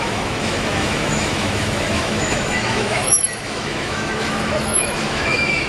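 Busy street ambience: steady traffic noise with people talking, and a short knock about three seconds in.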